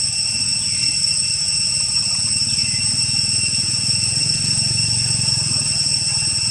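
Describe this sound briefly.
Steady outdoor background: a low rumble under a continuous high-pitched whine with overtones, with a few faint short falling chirps now and then.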